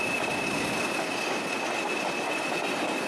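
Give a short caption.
Diesel-hauled passenger train of Mk1 coaches passing, with a steady rolling rumble and wheels clattering over rail joints and pointwork.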